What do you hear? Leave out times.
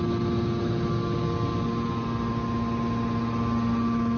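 Hydraulic power unit of a scrap-metal baler running: the electric motor and hydraulic pump give a steady hum with a constant whine.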